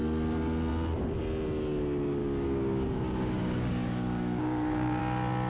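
Aprilia RS 660's parallel-twin engine through an SC Project CR-T exhaust, heard on board while riding, pulling under load with a steady, slowly falling note. The note breaks briefly about a second in and steps up in pitch a little before the end.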